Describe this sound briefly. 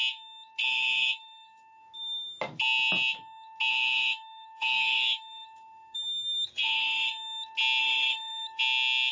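Simplex fire-alarm horn and chime sounding the temporal-3 evacuation pattern.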